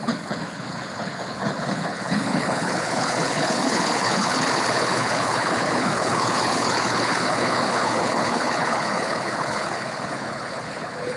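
CrossCountry Class 170 Turbostar diesel multiple unit passing close by: its underfloor diesel engines and wheels on the rails build to a peak about halfway through, then fade as it runs on into the station.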